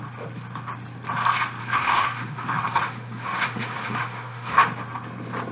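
Thin Bible pages being leafed through: about five faint papery rustles, the one near the end the loudest, over a steady low hum.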